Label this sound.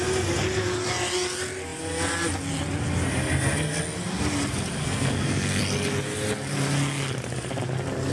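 race car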